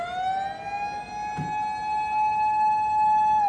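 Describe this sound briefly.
Japanese fire truck siren wailing.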